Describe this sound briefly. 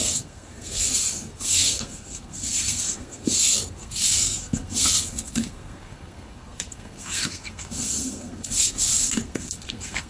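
Fingers rubbing and pressing newspaper flat on a table.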